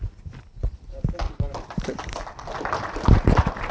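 Irregular knocks and thumps that grow denser and louder, the loudest a little after three seconds in, with voices in the room.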